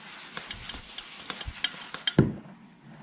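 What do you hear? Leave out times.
Soft rustling and small clicks as raw liver slices are dropped into seasoned flour in a stainless steel mixing bowl and turned in it.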